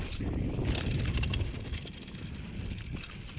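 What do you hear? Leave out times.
2014 Giant Glory downhill mountain bike riding fast down a dirt trail: tyres rumbling over the ground, with frequent knocks and rattles from the bike over bumps, and wind on the microphone.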